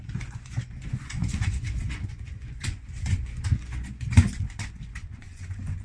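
A husky and her puppies scrabbling about on a wooden parquet floor, claws clicking and tapping irregularly, with one louder knock a little under four and a half seconds in.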